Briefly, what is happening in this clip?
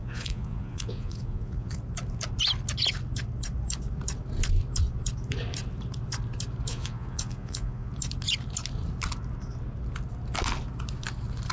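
Eurasian tree sparrows pecking and cracking seed in a wooden feeder tray close to the microphone: a quick, irregular patter of sharp clicks and crunches, with a few louder knocks.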